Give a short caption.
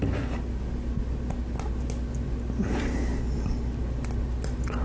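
Plastic Lego Technic parts being handled.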